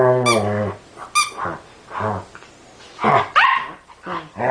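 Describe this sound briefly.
Two rough collies, a nine-week-old puppy and an adult, play-wrestling: a rapid run of growls and short barks.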